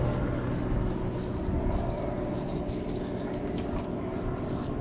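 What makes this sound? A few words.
fishing reel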